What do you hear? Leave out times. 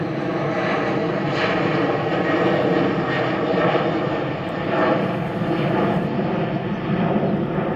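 Boeing 737-800 airliner's CFM56-7B turbofan engines climbing out after takeoff and passing overhead.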